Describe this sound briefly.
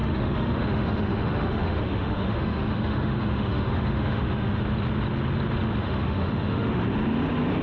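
360 sprint car V8 heard from the cockpit at racing speed on dirt.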